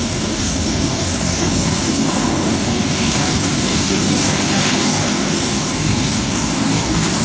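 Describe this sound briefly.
Four Allison T56 turboprop engines of a Lockheed P-3K2 Orion running on the ground.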